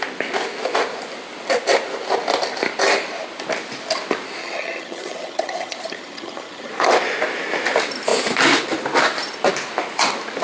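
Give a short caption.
A knife cutting and coring raw bell peppers: an irregular run of small crisp crunches, snaps and clicks.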